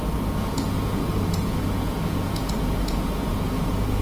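A few faint, irregularly spaced computer mouse clicks over a low steady hum.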